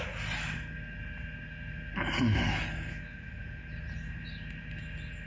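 A person exhaling close to the microphone, with a breathy sigh about two and a half seconds in that falls in pitch, over a faint steady hum.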